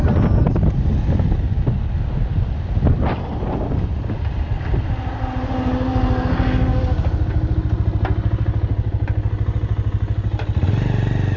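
Motorcycle engine running at low speed with a steady low pulsing beat, getting louder about ten and a half seconds in as it pulls away.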